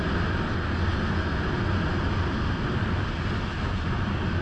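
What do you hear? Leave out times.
Wind rushing over an action camera's microphone, mixed with a snowboard sliding and scraping over packed snow during a downhill run.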